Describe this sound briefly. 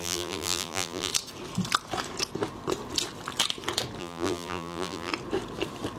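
Close-miked eating of soy-sauce-marinated raw shrimp: wet, irregular chewing and biting, with a constant run of small clicks and crackles.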